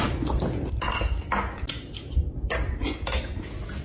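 Metal fork clinking and scraping against a ceramic bowl of pasta: several sharp, irregularly spaced clinks.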